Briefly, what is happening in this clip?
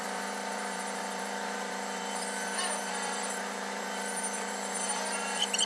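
Steady mechanical hum of an offshore crane's machinery, heard inside the operator's cab, with several pitched tones held level.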